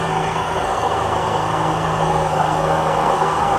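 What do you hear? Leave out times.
Kenwood Cooking Chef KM 096 food processor attachment running steadily, its motor driving the fine grating disc as potatoes are grated to a pulp.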